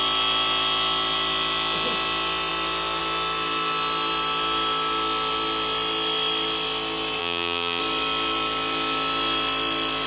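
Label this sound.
bridge saw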